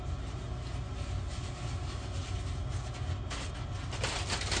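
Steady low background hum with a few faint clicks, then, near the end, the crinkling of a plastic bag of shredded cheese being handled.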